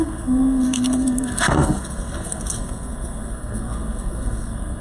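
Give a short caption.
Ribbon and craft supplies being handled and cut on a worktable: faint scattered clicks and rustles.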